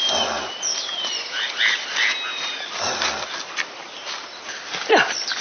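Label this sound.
cow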